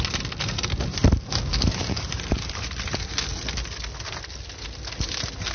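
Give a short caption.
Rain striking a car's windscreen and roof, heard from inside the moving car over the low rumble of the car running.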